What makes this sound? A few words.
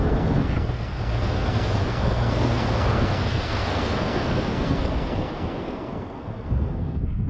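outboard motor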